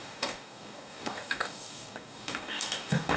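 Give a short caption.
Light, irregular clicks and taps from a hot glue gun being worked over thin embossed metal foil.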